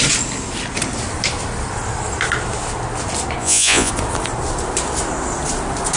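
Clicks and a rattle as a patio door's deadbolt is turned and the door, hung with slatted blinds, is opened, then a second short clatter a little past three and a half seconds in.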